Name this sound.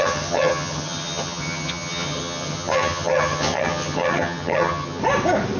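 dog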